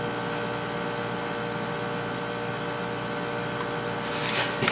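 Steady electrical hum made of several even tones, with a few light clicks near the end.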